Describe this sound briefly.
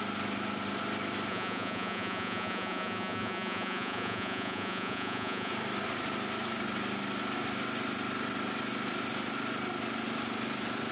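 Plastic bar doweling machine running steadily, its motor and rotating cutter head giving a constant hum with a higher whine as a square plastic bar is fed through the roller feed.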